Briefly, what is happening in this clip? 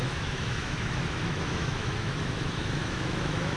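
Steady rush of road and wind noise from a moving car, heard on a camera held out of the car's window in city traffic.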